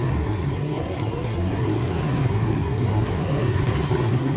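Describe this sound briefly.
Heard from on board a NABI 40-foot transit bus, its Cummins ISL9 straight-six diesel engine running in slow traffic.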